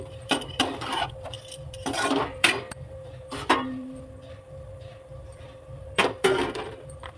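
Perforated metal spatula scraping and clinking against an aluminium pan while stirring potato filling, in irregular strokes, several of them sharp knocks.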